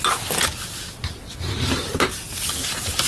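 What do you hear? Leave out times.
Scored cardstock being handled and slid over a cutting mat: soft paper rubbing.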